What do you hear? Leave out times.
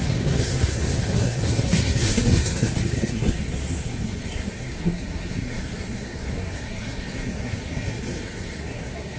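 Indian Railways LHB passenger coaches rolling past on the track: a steady rumble of steel wheels on the rails with rattling clicks.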